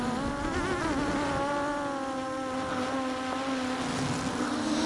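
Makerfire Falcon FPV300 racing quadcopter in flight, its motors and propellers giving a steady buzzing hum. The pitch dips and wobbles briefly about a second in, then holds steady.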